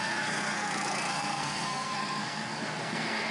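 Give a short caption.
Go-kart engines running as several karts lap the track. Their whine swells as karts come near and fades as they move off.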